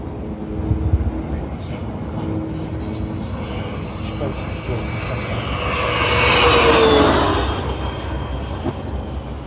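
Radio-controlled model of a twin-engine F7F Tigercat making a low fly-by pass. Its motor and propeller sound swells to a peak about six and a half seconds in, drops in pitch as it goes by, then fades.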